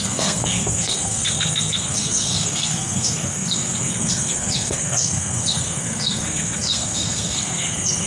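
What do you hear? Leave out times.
Swamp-side ambience.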